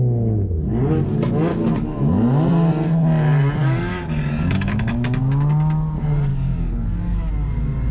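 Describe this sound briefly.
Car engines revving, their pitch rising and falling in several overlapping runs, heard from inside a car's cabin.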